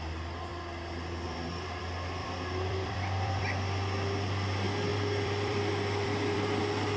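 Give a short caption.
New Holland T6080 tractor's six-cylinder diesel engine running steadily while it tows a SAC slurry tanker, drawing closer and growing steadily louder, with a steady whine over the engine hum. The crunch of tyres on gravel rises as it passes close by.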